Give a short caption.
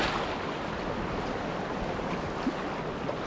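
Sea surf washing over a rocky shore.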